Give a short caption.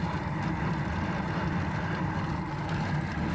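Thermomix kitchen machine running steadily, its motor turning the blades in the lidded mixing bowl.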